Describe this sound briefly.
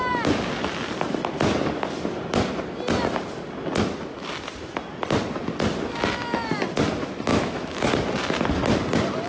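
Fireworks going off in quick succession: a dense run of bangs and crackles. Over them come many short, high calls that rise and fall, from people.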